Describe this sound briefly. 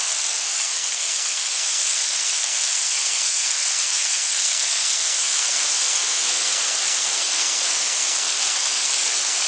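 Water of a waterfall and rocky stream falling and cascading over rocks: a steady, loud rushing, bright and hissy in tone.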